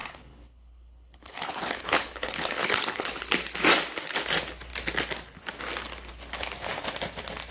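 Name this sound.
chip bag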